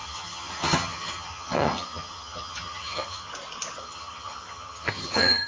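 Kitchen utensils knocking against the pan while vadas deep-fry in hot oil: four sharp clunks, the loudest near the end, over a faint steady hiss and hum.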